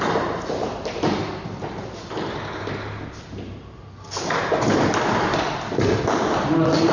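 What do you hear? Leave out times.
Table tennis ball clicking off the bats and the table in quick rallies.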